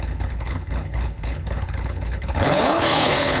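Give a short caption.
Chevrolet Camaro SS 6.2-litre V8 with an aftermarket camshaft and Corsa Sport exhaust, heard at the tailpipes.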